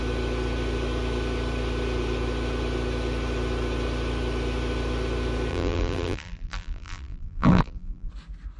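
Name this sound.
sandblast cabinet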